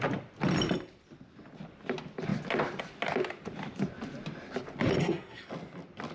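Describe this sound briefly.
Toyota Land Cruiser 200 Series rear door trim panel being pulled off the door, its plastic retaining clips popping loose.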